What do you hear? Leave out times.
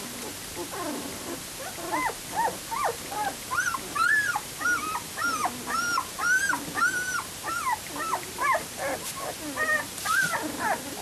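Ten-day-old puppies squeaking and whimpering.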